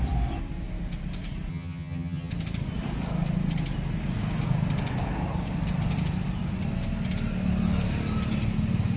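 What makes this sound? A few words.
traffic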